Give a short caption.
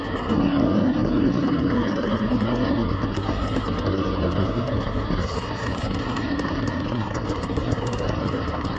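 Dirt bike engines running at low speed, the revs rising and falling with the throttle.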